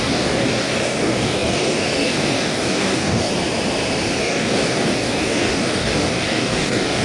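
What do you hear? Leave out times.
Water falling over a dam spillway into the pool below: a steady, unbroken rush of falling water.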